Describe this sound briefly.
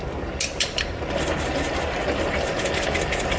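Pepper mill grinding black pepper over a pan.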